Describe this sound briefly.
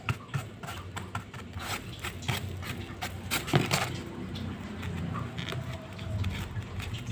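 Small scratches, ticks and rustles of fingers and a small brush working a sand-art card, sweeping loose coloured sand off the sheet.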